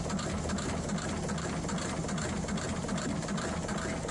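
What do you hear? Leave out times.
Small reciprocating steam engine of a steam launch running with a fast, even mechanical beat.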